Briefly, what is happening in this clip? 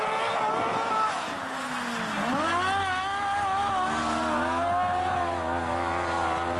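Several racing sidecar engines running hard together, their pitch rising and falling as they accelerate out of the bends and ease off into them.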